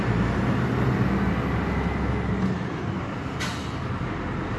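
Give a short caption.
DAF CF 85.410 truck's six-cylinder diesel engine heard from inside the cab while driving. The engine note shifts in steps as gears are changed, with several short, sharp air hisses or clicks.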